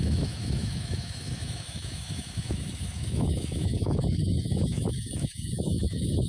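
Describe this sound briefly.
Liquid LPG hissing steadily out of an inverted gas canister as its valve is held open into a steel cup.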